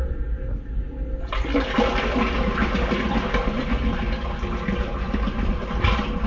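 Toilet flush water gushing out of a branch pipe and splashing into a sewer chamber, the rush growing much louder and fuller about one and a half seconds in. The drain is running clear now that the blockage has been removed.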